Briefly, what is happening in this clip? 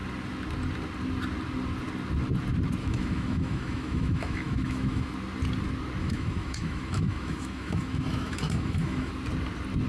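Light, irregular clicks and taps of hands handling the plastic casing, circuit boards and ribbon cables inside an opened PAT tester, over a steady low hum.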